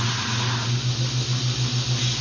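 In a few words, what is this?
belt grinder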